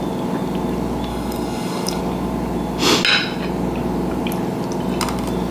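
Metal spoons tapping and scraping on a ceramic plate, with one sharp, louder clink about two and a half seconds in, over a steady low hum.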